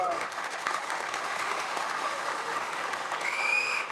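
Audience applauding: a steady patter of many hands clapping from about half a second in, with a brief high rising tone near the end.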